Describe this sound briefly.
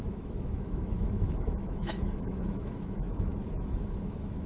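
Steady low rumble of a car driving, engine and road noise heard inside the cabin, with a constant low hum.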